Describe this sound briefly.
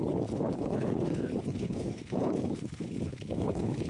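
Dry grass burning in a low flame front, a dense crackling over a steady rushing sound.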